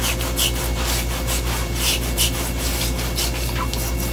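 A razor scraping across lathered stubble in a run of short, scratchy strokes, several a second, over a steady low hum.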